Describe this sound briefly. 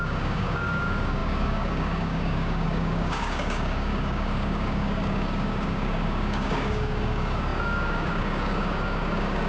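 Gehl telehandler's diesel engine running steadily under load.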